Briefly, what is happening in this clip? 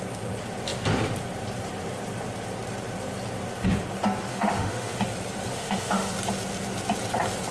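Cooking at a gas stove.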